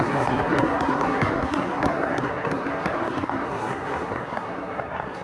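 Audience applause, many hands clapping at once, slowly dying away.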